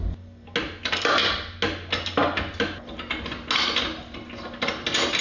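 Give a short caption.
Irregular metal clanks, knocks and rattles as the parts of a crash-damaged wheel and suspension assembly are handled and shifted.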